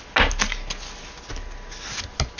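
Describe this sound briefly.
Tarot cards being drawn and laid down on a cloth-covered table: scattered, irregular clicks and taps of card on card and card on cloth, a few of them sharper snaps.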